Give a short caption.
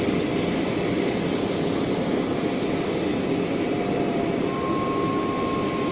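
Steady jet aircraft noise from a parked airliner: an even rumble and hiss with a constant droning hum. It begins suddenly and stays level throughout.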